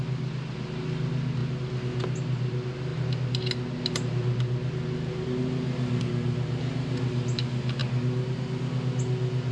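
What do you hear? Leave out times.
Steady low hum of a running machine, like a fan or air-conditioning unit, with several light clicks from a strap and its metal bracket being handled and tightened.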